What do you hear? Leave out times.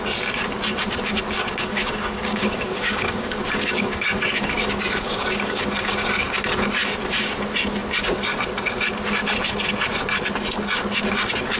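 Graphite pencil scratching across paper in quick sketching strokes that come in clusters, faint and close up. A low steady hum runs underneath.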